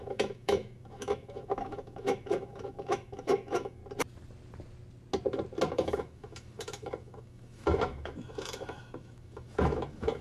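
Ratchet wrench with a 7/16-inch socket clicking as the washer's wash plate mounting screw is threaded in and tightened: runs of light, quick clicks, with two louder knocks near the end.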